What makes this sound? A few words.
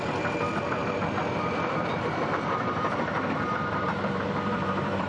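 backup alarm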